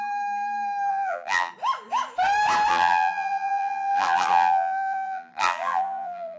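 Maltipoo howling: a long steady howl, then a few short rising yips about one and a half seconds in, a second long howl, and a last howl that slides down in pitch and stops near the end.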